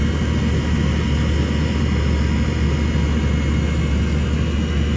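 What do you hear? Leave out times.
GMC Savana box truck's engine idling steadily, heard from the open engine bay: a constant low hum with faint steady whines above it.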